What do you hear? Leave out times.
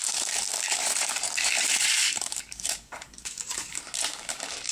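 Crinkling and rustling of clear plastic parts bags and a paper instruction sheet being handled, with bags torn open.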